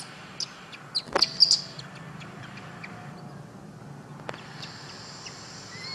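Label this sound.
birds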